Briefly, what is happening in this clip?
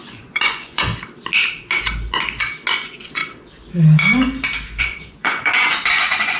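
Metal spoon clinking and scraping in a small glass bowl and against a saucepan as cornstarch is spooned into milk. It is a series of sharp clinks.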